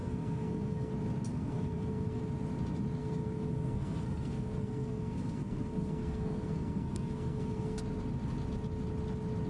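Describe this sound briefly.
Cabin noise of an Airbus A350-900 taxiing, its Rolls-Royce Trent XWB engines at low power: a steady low rumble with a constant humming tone over it and a few faint ticks.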